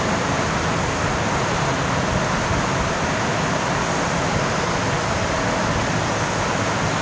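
Steady rushing background noise with a low hum underneath, unchanging throughout.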